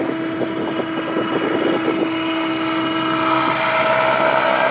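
Radio-controlled 3D helicopter heard from a distance: a faint, steady hum from its motor and rotors that grows slowly louder toward the end.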